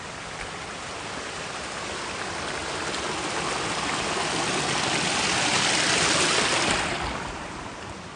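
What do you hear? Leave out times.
Water from a concrete irrigation channel spilling and rushing down over rocks in a small cascade.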